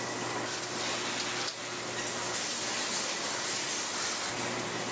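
Factory machinery running: a steady mechanical hum and hiss with a sharp click about two seconds in. The low hum drops out for about two seconds past the middle, then returns.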